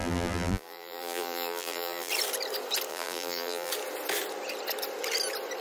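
Plastic grocery bags crinkling and rustling in a car's cargo area, with many small clicks and short high squeaks over a faint steady hum.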